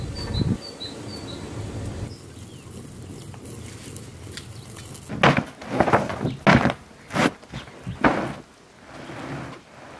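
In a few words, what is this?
carpet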